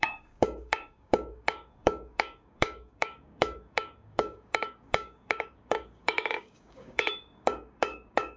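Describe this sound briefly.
Hand hammer striking red-hot iron on a steel anvil in a quick, steady run of blows, each with a bright metallic ring from the anvil.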